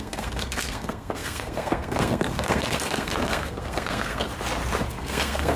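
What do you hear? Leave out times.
Stiff sego gele headwrap fabric crinkling and rustling in irregular crackles as it is folded and pleated around the head.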